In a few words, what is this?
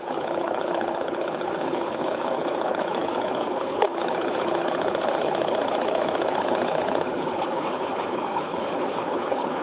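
motor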